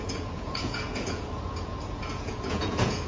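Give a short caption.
Kitchen background noise: a steady low rumble with frequent clinks and clatters of metal.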